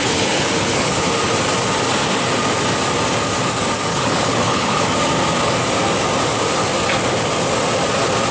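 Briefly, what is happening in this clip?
A 12 kg drum coffee roaster running with a loud, steady mechanical noise.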